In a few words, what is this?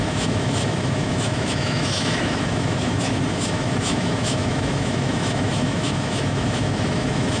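pencil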